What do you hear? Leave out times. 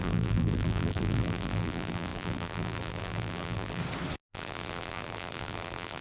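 Steady rain with several low rumbles of thunder rolling in and fading.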